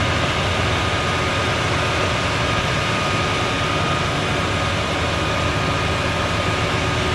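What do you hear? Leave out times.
International 7500 crane truck's diesel engine running steadily, driving the hydraulics of its National telescopic crane as the boom is raised.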